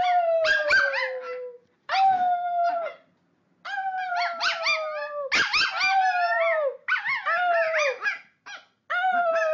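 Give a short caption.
Bolonka Zwetna dog vocalizing in a string of about ten drawn-out calls, each sliding down in pitch, with short breaths between them.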